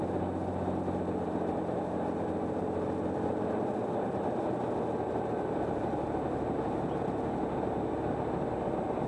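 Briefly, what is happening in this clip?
Cirrus SR22's six-cylinder piston engine and propeller droning steadily, heard from the cockpit on short final.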